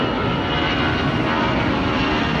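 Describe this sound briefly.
Twin-engine jet airliner climbing out after takeoff and passing overhead.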